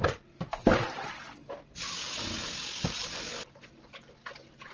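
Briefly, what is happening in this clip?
Washing an air fryer basket in a stainless steel sink: a brush scrubbing and the basket knocking against the sink.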